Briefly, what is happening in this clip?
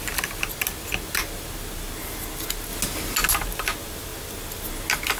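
Plastic SA-profile keycaps clicking as they are handled and pressed onto the keyboard's switches, in scattered single clicks.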